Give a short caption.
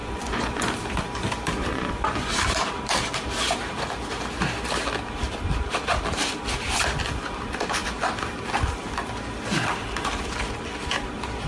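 A plastic Blu-ray case and its cardboard slipcover being handled: scattered light clicks, taps and short sliding scrapes.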